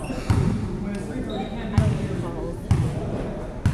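Basketball bounced on a hardwood gym floor four times, about once a second, as the free-throw shooter dribbles before the shot. Voices are faint in the background.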